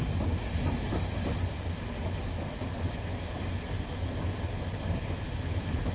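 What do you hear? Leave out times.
Electric train running on the rails with a steady low hum and rumble; the wheels click over rail joints.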